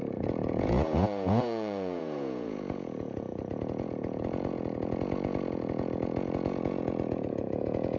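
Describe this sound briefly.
McCulloch Pro Mac 610 two-stroke chainsaw running on its first start.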